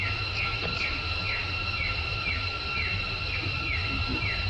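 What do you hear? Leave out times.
Outdoor insect chorus: a steady high-pitched buzzing drone.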